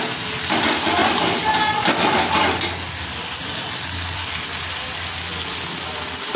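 Ground spice paste sizzling in hot mustard oil in a metal kadai, stirred and scraped with a spatula: several scraping strokes in the first few seconds, then a quieter, steady sizzle. The masala is cooked down, its raw smell gone and the oil separating.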